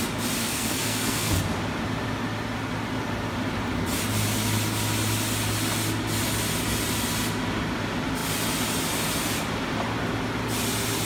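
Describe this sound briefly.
Steady hum of nearby machinery.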